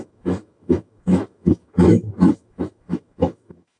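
Countertop blender pulping boiled milfoil, cardboard and water. It is heard as a quick, choppy series of short bursts, about three a second, loudest around the middle, stopping shortly before the end.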